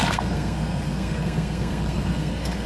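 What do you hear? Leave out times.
Steady low kitchen hum from a pot simmering on a gas stove, broken by a dozen or so short taps and clinks of a wooden spoon against the pot as soybean paste, minced garlic and cabbage are added.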